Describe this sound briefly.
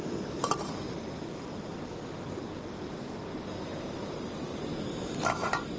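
Metal clinks of a camping pot's lid and a ladle against the pot.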